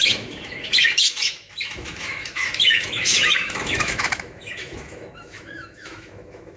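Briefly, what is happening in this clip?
Budgerigars chirping and chattering in several bursts, with wing flapping.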